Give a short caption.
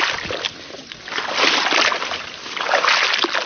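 A person wading through shallow water among rice plants, each stride giving a swishing slosh, about five strides in a steady rhythm.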